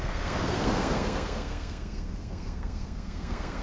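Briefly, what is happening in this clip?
Sea water washing in small waves.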